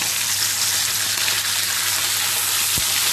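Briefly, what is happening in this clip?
Whole fish shallow-frying in hot oil in a non-stick pan, a steady high sizzle, while a slotted plastic spatula turns them over to fry the other side.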